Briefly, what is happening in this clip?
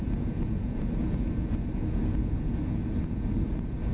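Airbus A320 cabin noise heard from a window seat over the wing during the descent on approach: a steady low rumble of the engines and rushing air, with a faint steady whine above it.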